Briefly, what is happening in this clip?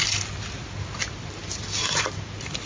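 Packaging being torn and crinkled by hand to unwrap a wooden incense holder.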